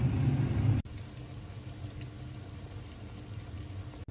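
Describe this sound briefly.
Cubes of tofu sizzling as they fry in oil in a nonstick frying pan, over a low steady hum.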